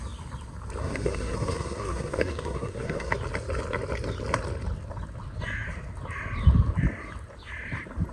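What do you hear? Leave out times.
Goat-meat and vegetable stew bubbling and crackling in its juices in a cast metal pot, stirred with metal tongs.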